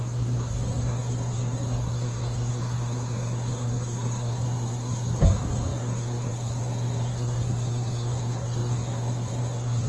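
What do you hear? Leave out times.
Insects buzzing steadily in a high, even drone, over a low steady hum.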